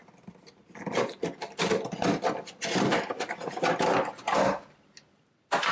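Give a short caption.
A white plastic tray insert being lifted out of a cardboard board game box and a cardboard card handled.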